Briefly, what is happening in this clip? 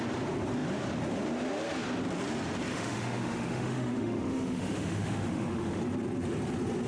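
Engines of big lifted mud trucks on tractor tires, running and revving as the trucks wade through deep floodwater.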